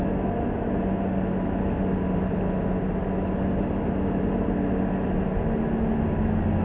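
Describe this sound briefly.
Komatsu PC200-6 hydraulic excavator's diesel engine running steadily while the machine digs, swings and dumps soil into a dump truck.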